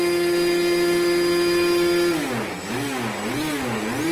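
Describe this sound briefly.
RC airplane's electric motor spinning its propeller under throttle, a steady whine while it draws current from the LiPo battery.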